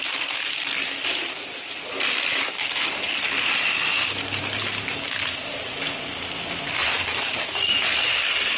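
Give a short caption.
Dry Maggi instant noodle cakes being crushed by hand and crumbled into a metal wok, an irregular crackling and rustling of brittle noodles.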